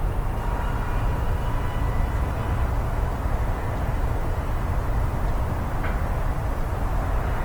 Soundscapes > Urban
AMBTraf Overgrown oil harbour with highway traffic and birds, Karlskrona, Sweden
Recorded 08:53 28/08/25 It’s morning in this harbour area that used to have oil silos. Traffic from a nearby highway is heard, and one construction vehicle drives past in the beginning. In this fenced area are plenty of bushes where blue tits sit. Seagulls fly around, one young seagull wheezing at the end, there are even rabbits hopping around. Zoom H5 recorder, track length cut otherwise unedited.
Karlskrona, Traffic, Birds, Seagulls, Industrial, Urban, Harbour, Town, Ambience, Cars, Morning, Overgrown, Tit, Sweden, Oil, Blue, Highway, Field-Recording